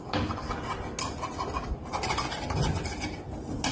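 Metal spoon scraping around the rim of a non-stick pan as it presses and smooths the edges of a barley harcha dough, with a few light clicks of metal on the pan.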